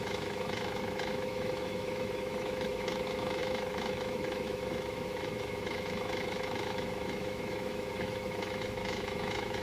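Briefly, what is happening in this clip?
Small electric motor of a display turntable running: a steady hum with a constant whine.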